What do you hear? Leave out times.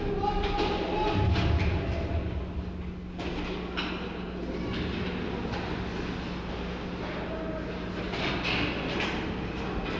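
Indoor ice-rink arena ambience during a hockey game.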